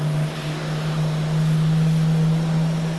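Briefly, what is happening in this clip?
Jet airliner engines at takeoff power.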